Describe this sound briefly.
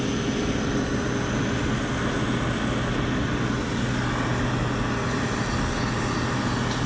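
Steady hiss of a fire hose jet spraying water, over the steady drone of a fire engine's motor driving the pump.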